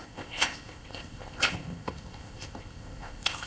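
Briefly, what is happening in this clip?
Close-up wet chewing and biting of soft, broth-soaked food, with frequent short smacking mouth clicks throughout and the odd light clink of chopsticks or dishes.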